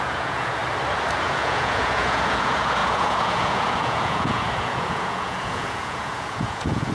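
A vehicle passing by, its noise swelling to a peak about two and a half seconds in and then fading. A few low thumps of wind on the microphone come near the end.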